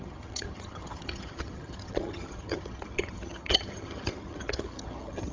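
Close-miked biting and chewing of a pizza slice: irregular crisp clicks and crackles, the sharpest a little under four seconds in.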